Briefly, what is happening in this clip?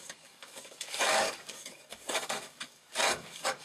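A Chris Reeve Sebenza 21 knife, with an S35VN blade on its factory 40° V edge, slicing through a thick 20 mm rope held against a wooden block.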